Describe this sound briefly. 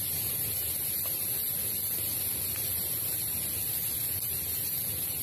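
Steady high-pitched drone of forest insects, even throughout.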